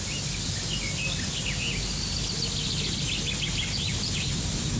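Small birds chirping and twittering in short quick notes, with a rapid run of chirps about three to four seconds in, over a steady low background rumble.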